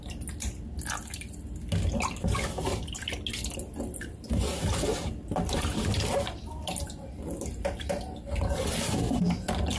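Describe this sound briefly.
Wet mushroom pieces being lifted by hand out of a tub of water into a metal mesh strainer in a sink: irregular splashing and dripping.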